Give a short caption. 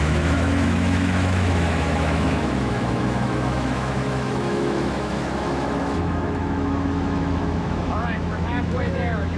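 Propeller plane's engine running, a loud, noisy drone on the airfield.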